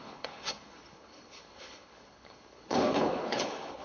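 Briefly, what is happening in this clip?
Irregular clicks, knocks and scrapes of a sheet-metal frequency-converter housing being handled and pushed back into place in a mixing pump's steel frame.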